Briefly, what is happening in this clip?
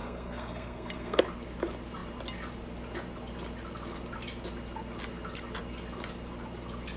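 Someone eating a cucumber and mango salad: quiet chewing and wet mouth sounds, with sharp clicks of a metal spoon against a ceramic bowl.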